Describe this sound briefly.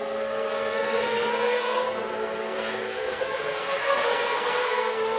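Ferrari Formula 1 car's V8 engine running at a steady high idle, with a few light throttle blips.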